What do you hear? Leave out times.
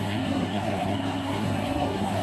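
Commercial stand dough mixer running steadily, its motor humming as the beater churns stiff cookie dough.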